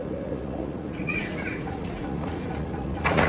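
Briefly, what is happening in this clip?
Handling of a folding camping chair's nylon carry bag and aluminium poles: faint rustling of the fabric.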